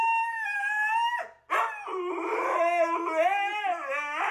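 Husky howling: one held call that breaks off about one and a half seconds in, then a longer howl whose pitch wavers up and down.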